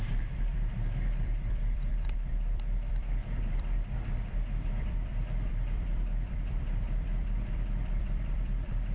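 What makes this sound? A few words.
car engine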